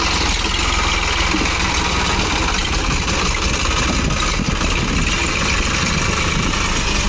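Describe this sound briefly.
Eicher 557 4WD tractor's diesel engine running steadily.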